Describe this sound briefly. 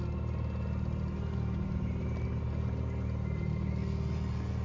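Mercury outboard motor running steadily at trolling speed, an even low hum with no change in pitch.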